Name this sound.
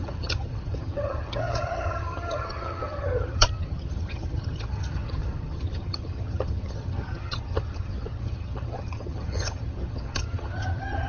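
rooster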